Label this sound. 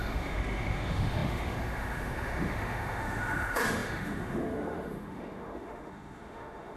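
street traffic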